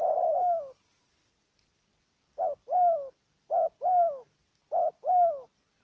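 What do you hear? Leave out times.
Spotted doves cooing.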